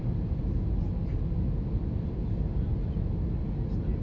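Steady low rumble of airliner cabin noise inside an Airbus A321-231 on approach with flaps extended: engine and airflow noise heard from a window seat over the wing, with a faint steady hum in it. The engines are IAE V2500s.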